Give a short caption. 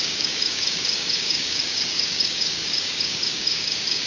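A cricket chirping in a steady, rapid, high-pitched pulse over an outdoor background hiss.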